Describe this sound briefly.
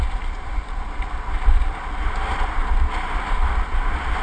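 Wind buffeting the microphone of a handlebar-mounted action camera on a mountain bike descending a dirt singletrack, an uneven low rumble that swells and fades, over the steady rolling hiss of the bike.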